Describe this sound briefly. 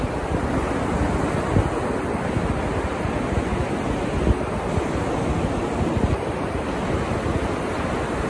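Ocean surf breaking and washing in over a shallow sandy beach, a steady rushing wash, with wind buffeting the microphone in a low rumble.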